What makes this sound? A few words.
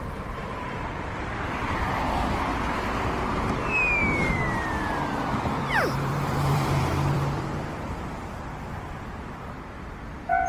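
crossing bell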